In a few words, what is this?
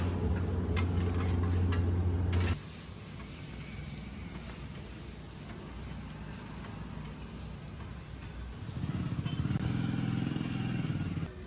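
engine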